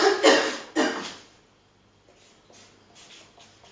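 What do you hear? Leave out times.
Pen writing on paper sheets.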